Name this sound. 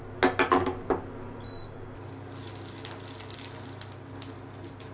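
frying sausage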